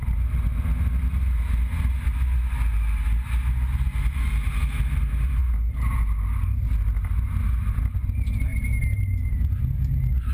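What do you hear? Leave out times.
Nissan 200SX drift car's engine running hard inside the cabin, its revs rising and falling again and again, with tyres squealing in several stretches as the car drifts.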